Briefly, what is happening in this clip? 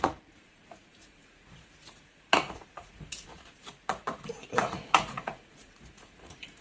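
Metal pincers biting and prying at the rim of a sealed aluminium canister: irregular clusters of sharp metallic clicks and scrapes.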